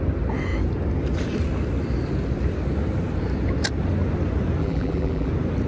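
Steady low rumble of fast-flowing river current below a dam, with a single sharp click about three and a half seconds in.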